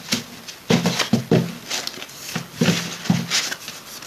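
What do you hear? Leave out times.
A stack of white paper sheets handled by hand: irregular rustling and riffling of the sheets, with a few soft knocks as the stack is squared on the tabletop.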